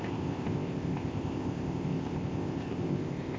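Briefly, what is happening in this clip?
Steady cabin noise inside a Boeing 777-200LR on final approach, from its GE90 engines and the airflow, heard from a window seat over the wing.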